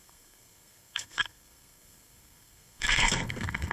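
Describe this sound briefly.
Underwater sound through an action camera's housing on a pike trolling rig.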